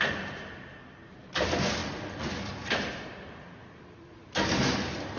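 Edwards Pearson sheet-metal guillotine shear cycling: five heavy thumps, one about every second and a half, each followed by a fading rush of noise.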